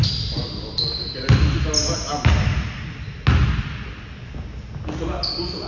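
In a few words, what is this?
basketball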